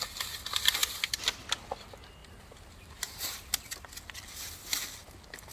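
Dry cat food being served: a rustle with a dense clatter of small clicks for about two seconds, then scattered single clicks.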